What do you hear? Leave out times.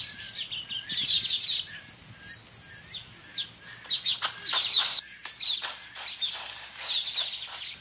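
Tropical forest birds chirping and calling again and again, over a steady high-pitched whine.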